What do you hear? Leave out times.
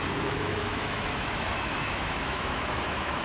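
CAF Urbos tram running, heard from inside: steady rolling and motor noise.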